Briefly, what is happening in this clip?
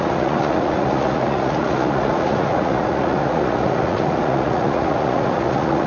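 Steady cabin noise of a jet airliner in flight, heard from inside the cabin: the engines' drone and rushing airflow, with a faint steady high whine.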